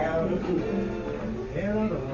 Raw Power Tattoo - Under the Needle
15 October, 21:15